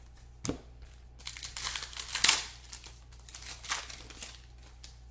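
Trading card pack wrapper crinkling and tearing as it is ripped open, in irregular bursts of crackle with a few sharp clicks, loudest about two and a half seconds in.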